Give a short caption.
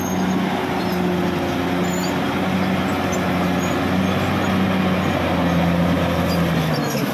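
Caterpillar D6R XL bulldozer's diesel engine running steadily as the dozer pushes and grades dirt.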